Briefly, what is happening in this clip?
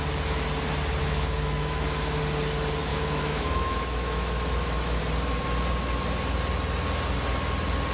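Motorboat engine running steadily while towing an inflatable tube, heard from aboard the boat over the rush of its wake.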